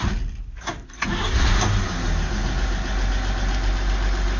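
1953 Chevy pickup's straight-six engine being started: the starter cranks for about a second, then the engine catches and settles into steady running.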